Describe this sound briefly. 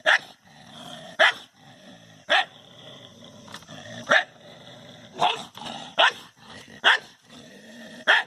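A dog growling and barking aggressively at its own reflection in a mirror.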